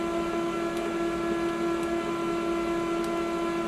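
HP M183FW color laser printer, switched on for first-time setup, running with a steady hum that holds one constant tone.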